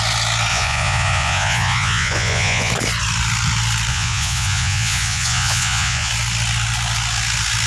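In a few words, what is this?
tractor engine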